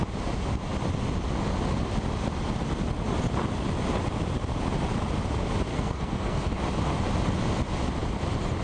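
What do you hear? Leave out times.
Wind buffeting the microphone of a camera on a moving motorcycle, with the motorcycle's engine running underneath; the loud rumble stays steady throughout.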